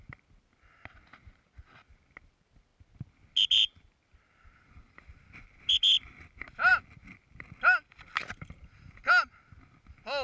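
Two short, shrill whistle blasts a couple of seconds apart, followed by three short shouted commands to a bird dog hunting for a downed quail. Rustling and steps through dry brush run underneath.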